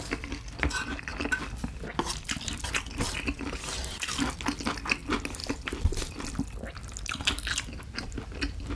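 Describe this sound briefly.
Close-miked chewing of crunchy fried food: a dense, irregular run of crisp crackles.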